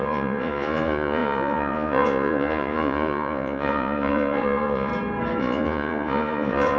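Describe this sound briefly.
A ring of eight Taylor church bells (1898 and 1901 castings) in full-circle change ringing, the bells striking one after another in a steady, unbroken succession of rows, heard from the ringing chamber below.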